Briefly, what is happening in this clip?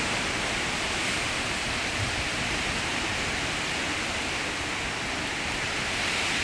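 Heavy rain and wind of a thunderstorm, a steady, even hiss.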